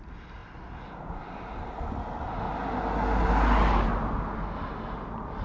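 A motor vehicle passing by on the road: its noise swells to a peak about three and a half seconds in, then fades away.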